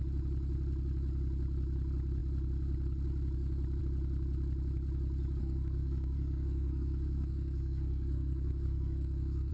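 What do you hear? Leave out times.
BMW 335i's N54 twin-turbo straight-six idling steadily through a Remus Race axle-back exhaust and catless downpipes, heard at the quad tailpipes as an even, low rumble with no revving.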